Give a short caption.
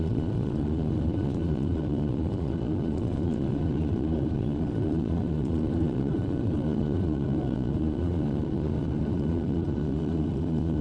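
Airbus A321 jet engine and airflow noise heard inside the cabin over the wing during the climb after takeoff: a steady roar with faint high whining tones.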